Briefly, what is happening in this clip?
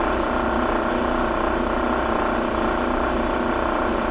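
Steady machine hum made of several constant tones, unchanging throughout.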